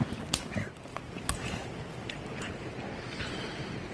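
Pit bulls sniffing the ground: a short low sound from a dog right at the start, then several sharp clicks and ticks over a steady hiss.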